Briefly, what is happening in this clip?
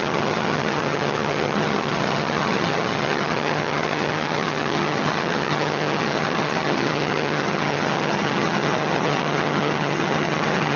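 Ocean surf washing onto the shore: a steady, unbroken rushing noise.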